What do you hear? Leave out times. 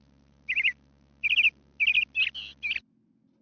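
Small songbird chirping.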